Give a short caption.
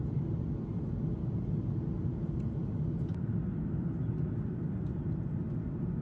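Jet airliner cabin noise in cruise: a steady, loud rumble of engines and airflow heard from inside the cabin at a window seat.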